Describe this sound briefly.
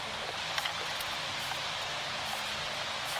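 Steady background noise like a hiss.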